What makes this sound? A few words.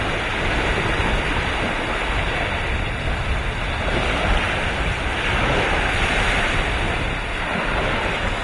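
ocean waves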